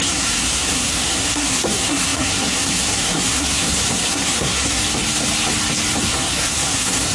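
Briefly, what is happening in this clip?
Aquarium air pump humming steadily over a hiss of bubbling.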